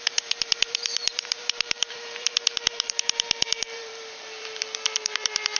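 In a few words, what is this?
machete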